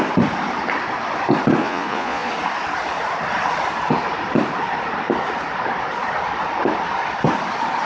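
Aerial fireworks bursting: about a dozen sharp bangs at uneven intervals, some in quick pairs, over a steady hiss.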